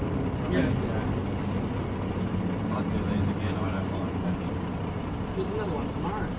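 A MAN city bus's engine running as the bus approaches slowly and draws close, its low hum growing stronger through the middle, over street traffic noise.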